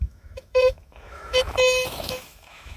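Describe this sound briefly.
Teknetics T2 SE metal detector giving target tones as its coil sweeps over a dug hole.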